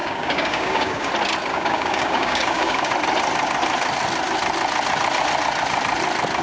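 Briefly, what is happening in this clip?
Tractor engine running under load, pulling a PTO-driven MR bed-forming machine through the soil, with a steady, busy rattle and clatter from the machine's tines and forming-disc roller.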